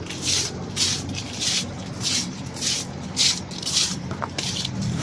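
Footsteps scuffing on a tiled floor, about two steps a second, stopping near the end.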